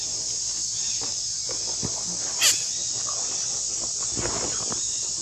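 Steady high-pitched insect drone, with one brief sharp sound about two and a half seconds in and faint scattered rustles.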